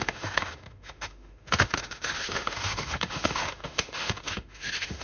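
Stiff parchment-style paper sheet rustling and crackling as it is handled and held up, in irregular crackles with a short lull about a second in.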